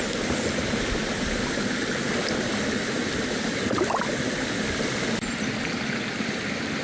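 Small waterfall and shallow stream water running steadily, with a short splash about four seconds in as a smallmouth bass is let go into the water beside the kayak.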